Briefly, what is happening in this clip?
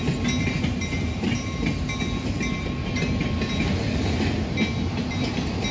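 GP11 diesel locomotive and a string of loaded cane cars rolling past close by, with a steady rumble and wheel clatter on the rails.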